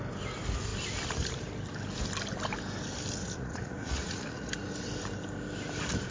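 Creek water flowing and lapping close by, a steady wash with a few light clicks and knocks scattered through it.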